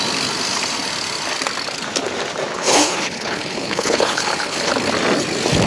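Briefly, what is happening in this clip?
Mountain bike rolling fast down a dirt singletrack: steady tyre noise on the dirt.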